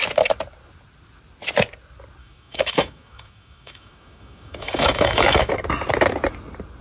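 A cardboard VHS tape sleeve handled and turned over in the hand: brief rustling and scraping, two sharp taps about one and a half and two and a half seconds in, and a longer rustle of the cardboard near the end.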